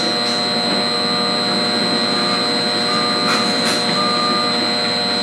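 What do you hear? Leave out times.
Steady electrical hum from switchgear and equipment cabinets, made of several constant tones with a thin high whine above them.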